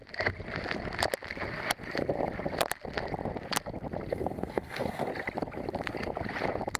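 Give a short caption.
Wind buffeting the microphone of a deck-mounted camera on a Wilderness Systems Tempest 170 sea kayak in rough, building seas, with water rushing and washing against the boat. Scattered sharp ticks come through the steady noise.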